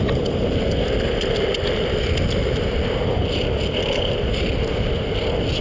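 Longboard wheels rolling on a paved cart path: a steady rumbling roar with scattered sharp clicks.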